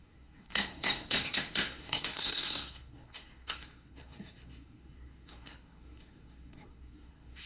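Metal being struck: a quick run of about six sharp, ringing taps, then a dense flurry of clinks that stops about two and a half seconds in, followed by a few faint ticks.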